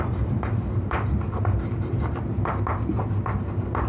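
Chalk writing on a chalkboard: a string of irregular sharp taps and short scrapes as letters are stroked out.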